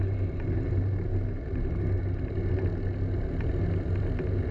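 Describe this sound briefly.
Scooter engine running steadily at cruising speed, heard up close from the scooter itself, with a strong low hum and no marked revving.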